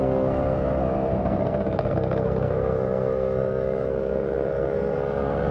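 Motorcycle engine running at a steady cruise, its note easing slightly lower, over a rush of road and wind noise. Near the end, a single short tone rises and then slides down.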